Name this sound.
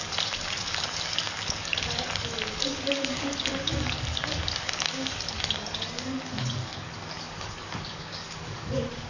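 frying oil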